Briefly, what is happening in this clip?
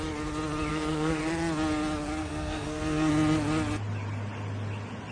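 Flying insect buzzing.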